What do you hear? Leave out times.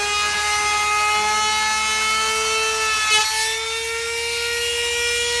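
Handheld trim router running a flush-trim bit at high speed as it cuts excess HPL laminate flush with the tabletop's edge. It makes a steady high whine whose pitch slowly sags and recovers as the load changes, with a few brief rasps of the bit cutting.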